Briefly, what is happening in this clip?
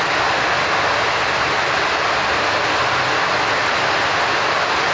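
OO gauge model train, a Hornby Class 50 locomotive hauling a long rake of coaches, running along the track with a steady rushing rumble of wheels on rails. The noise grows slightly louder.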